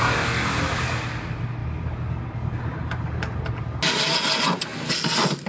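A steady background hum fades out over the first second or two, and a few faint clicks follow. About four seconds in, a cordless driver starts running in short bursts, driving the taillight mounting nuts.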